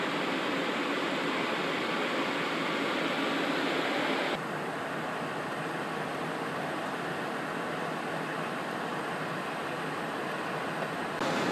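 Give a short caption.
Steady rush of airflow and turbofan engine noise heard inside the cockpit of a Cessna Citation Encore in flight.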